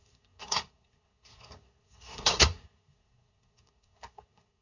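Handling noise as a small circuit board is put down inside a metal amplifier chassis: a few short scrapes and knocks, the loudest about two and a half seconds in, then faint clicks near the end.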